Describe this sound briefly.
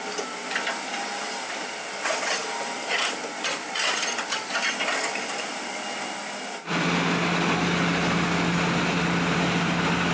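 Hitachi excavator working soil at a stream bank: irregular clanks and knocks from its tracks and bucket over a faint engine hum.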